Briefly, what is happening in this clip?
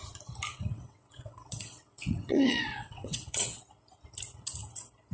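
Irregular small clicks, taps and brief scrapes of fingers picking rice out of a cooking pot close by, while eating by hand.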